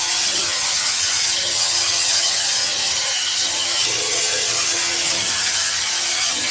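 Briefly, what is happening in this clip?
DeWalt angle grinder with a metal cutoff wheel cutting through corrugated steel roofing: a steady, high-pitched grinding hiss.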